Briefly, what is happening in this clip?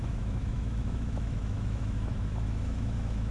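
Quad bike engine running steadily at low revs, a constant low drone.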